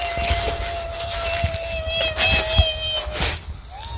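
A faint, thin, high-pitched whine like a tiny squeaky voice, held on one note for about three seconds with a short rise and fall in pitch near its end, then a brief rising-falling squeak right at the end. It is presented as the voice of a goblin inside a little toy house.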